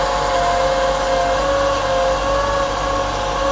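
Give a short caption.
Heavy trenching machines running steadily under load. First a trencher's engine drones with slightly wavering tones.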